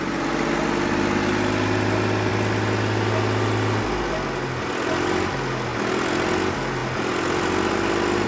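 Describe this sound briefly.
Ford 3600 tractor's three-cylinder diesel engine running, showing it in working order.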